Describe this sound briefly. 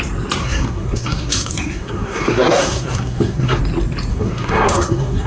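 Two people chewing and biting into pieces of spicy braised chicken (dak bokkeumtang) close to the microphone: a scatter of short, wet mouth clicks and smacks.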